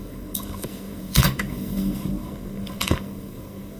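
A few isolated clicks from computer keys, the loudest about one and a half seconds in, over a faint low hum.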